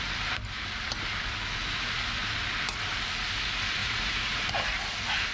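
Chopped bopis with diced tomatoes and red bell pepper sizzling steadily in a large aluminium pan, while a metal ladle stirs it and clicks against the pan a few times.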